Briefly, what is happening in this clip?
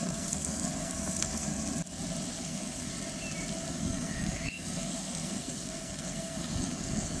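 Sliced onions, bell peppers and mushrooms sizzling steadily in hot oil in a cast-iron pan while being stirred with a wooden spatula, with a few light taps and scrapes of the spatula against the pan.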